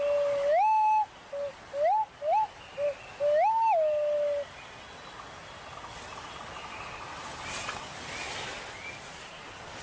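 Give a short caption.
Punai walik jawa pigeon calling in runs of short whistled notes that rise in pitch, some held out into longer level notes.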